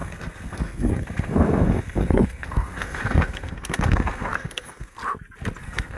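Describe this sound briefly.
Electric mountain bike descending a rough dirt trail at speed: tyres on dirt and roots with a steady stream of knocks and rattles from the bike over the bumps, and wind buffeting the microphone.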